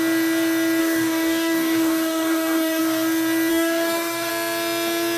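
Kahchan spindle drink mixer running at a steady pitch, its whisk spinning in a stainless steel cup to whip water, sugar and instant coffee into foam. A couple of brief clicks come near the end.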